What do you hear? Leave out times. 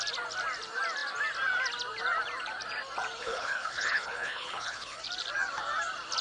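A large flock of geese calling and honking, many overlapping voices in a continuous chorus.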